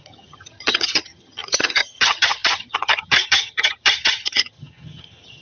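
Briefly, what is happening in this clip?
Sharp metallic knocks and clicks from a washing machine motor being worked on by hand.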